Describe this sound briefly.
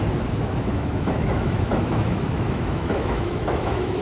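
Keihan limited express electric train pulling out and accelerating past.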